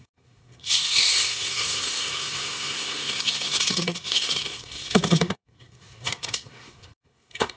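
Downy scent-booster beads pouring from the plastic bottle into a glass jar in a steady stream, starting about a second in and lasting about four and a half seconds, with a couple of knocks near the end. Then a few short clicks follow.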